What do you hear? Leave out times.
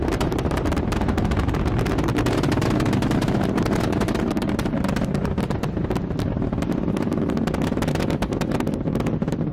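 Space Shuttle Atlantis's launch roar heard from about three miles away: a loud, deep rumble with dense crackling from the solid rocket boosters and main engines.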